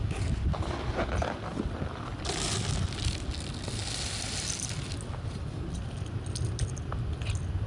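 Carbon dioxide from subliming dry ice hissing out past the cap of a warm-water-filled plastic bottle in two bursts, the bottle under pressure but not sealed tight. Scattered clicks and crackles follow, with a low wind rumble on the microphone.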